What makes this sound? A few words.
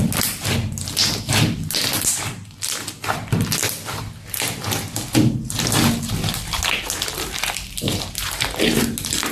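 slime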